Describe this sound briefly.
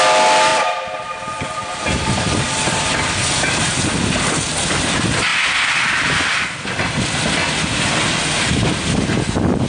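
Soviet L-class 2-10-0 steam locomotive L-5289 hissing steam as it runs past.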